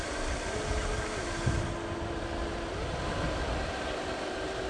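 Wind buffeting the microphone, a dense low rumble, with a faint steady hum underneath that drops in pitch about a second in and rises back about three seconds in.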